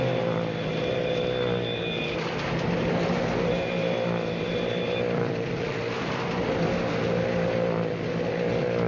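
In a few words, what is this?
motorcycle engine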